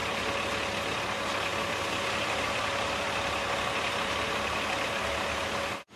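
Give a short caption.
Road traffic in heavy rain: vehicle engines running over a steady wash of rain and wet-road noise. It is broken by several abrupt cuts.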